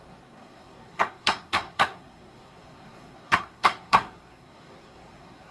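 Rigid plastic trading-card holder tapped sharply on a tabletop: a quick run of four taps, then a pause and three more, the card settling into the holder.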